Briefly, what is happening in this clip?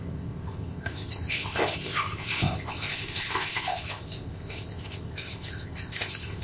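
Large Caterpillar crawler bulldozer's diesel engine running steadily under the irregular clank and rattle of its steel tracks and the scrape of broken concrete pushed by the blade.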